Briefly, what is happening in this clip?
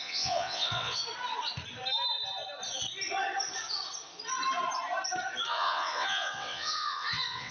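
A basketball bouncing on a hardwood-style court during play, with players and spectators talking and shouting, echoing in a large hall.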